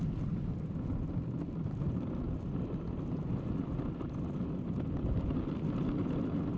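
Dog sled running over a packed snow trail: the runners sliding on snow give a steady low rumbling noise.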